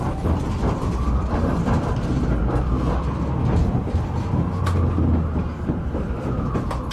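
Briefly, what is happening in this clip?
An emergency vehicle's siren wailing.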